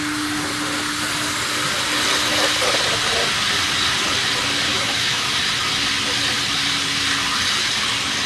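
N scale model freight train running past on the track: a steady rolling hiss of small metal wheels on rail with a steady hum underneath, a little louder from about two seconds in as the cars pass close.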